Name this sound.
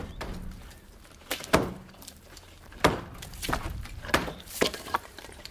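sledge hammer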